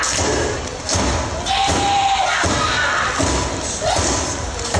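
Loud, sharp percussive thumps at a steady beat, about one every three-quarters of a second, from a Polynesian dance performance, with one long shouted call about two seconds in and audience noise underneath.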